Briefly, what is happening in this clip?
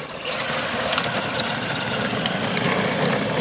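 Battery-powered ride-on toy ATV driving along a rough asphalt path: its hard plastic wheels rumble and grind on the pavement over the whine of its small electric drive motors.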